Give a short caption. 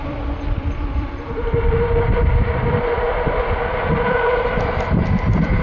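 Electric bike's hub motor whining under power.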